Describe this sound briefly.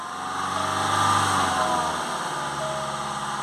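Range Rover Evoque diesel engine held at a steady raised speed of about 2500 rpm by a pedal depressor, flushing DPF cleaning fluid out through the exhaust.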